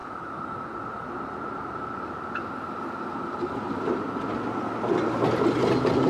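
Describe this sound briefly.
Periodical cicada chorus: one steady, even high drone from many cicadas together.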